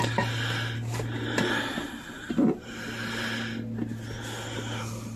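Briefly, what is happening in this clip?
A man breathing heavily in a slow series of wheezy breaths as he strains to lever a tire bead over its rim.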